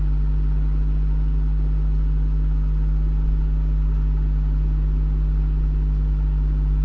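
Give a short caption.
Steady low machine hum that does not change.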